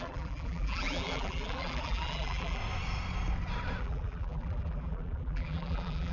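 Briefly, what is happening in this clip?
Arrma Kraton 6S BLX 1/8-scale RC monster truck driving on asphalt. Its brushless motor whines, rising and falling in pitch several times as it speeds up and slows, over a hiss of tyre noise.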